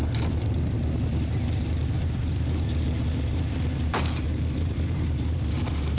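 An engine idling steadily in a loud, even low hum, with one sharp knock about four seconds in.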